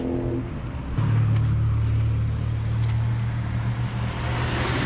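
Renault 4's small four-cylinder engine idling steadily with the bonnet open; its even hum comes up strongly about a second in.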